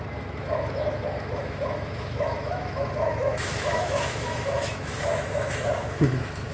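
Scrape and rattle of crushed stone being shovelled off a truck's wooden bed, starting about three and a half seconds in, over a steady low engine rumble. A dog barks repeatedly, about three times a second, throughout.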